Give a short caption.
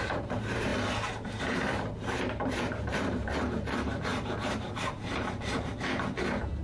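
Scratch stock with a steel cutter made from an old saw plate, scraping wood in quick repeated back-and-forth strokes, taking off a little with each pass.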